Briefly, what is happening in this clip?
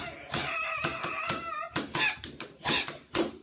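A man shouting excitedly while slapping and banging his hands on a table, sharp knocks coming again and again between his yells.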